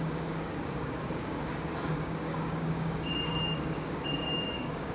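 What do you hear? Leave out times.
Shanghai Metro Line 11 train with a steady low hum and rumble.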